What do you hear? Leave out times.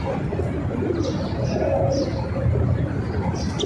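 Feral rock pigeons cooing softly while they feed, with small birds chirping in short high notes throughout.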